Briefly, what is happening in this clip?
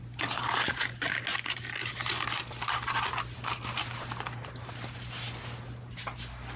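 Small clicks and taps from a fountain pen and glass ink bottle being handled while the pen is filled with ink.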